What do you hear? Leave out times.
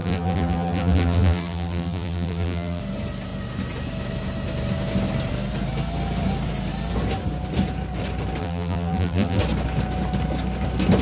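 Brute Force 14-24 firewood processor running under its 26.5 HP Kohler EFI engine, with a steady engine hum and a steady hydraulic whine, cutting and splitting logs.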